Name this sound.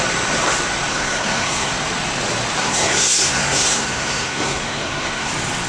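background hiss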